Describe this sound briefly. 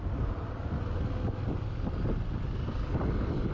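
Motorcycle being ridden: the engine runs steadily under a low rumble of wind buffeting the microphone.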